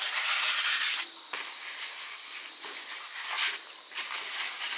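Large fresh leaves rustling and crackling as they are folded and pinned together with thin sticks, loudest in about the first second, with another brief rustle past the middle.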